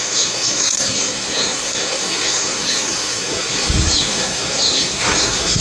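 Hands turning a coconut-shell pot against a plastic PVC pipe to drive it onto a glued screw. Low knocks and scraping start about three and a half seconds in and are loudest near the end, over a quiet background with a few faint high chirps.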